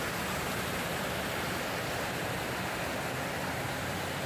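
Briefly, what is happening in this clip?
Steady hiss of a car driving on a flooded, rain-soaked street, heard from inside the cabin: tyre and water noise with a low engine hum underneath.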